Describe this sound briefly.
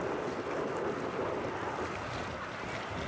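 Wind buffeting the microphone in gusts.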